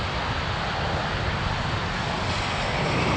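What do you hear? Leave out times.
Steady outdoor roadside ambience: a continuous low rumble and hiss of traffic along a beachfront avenue.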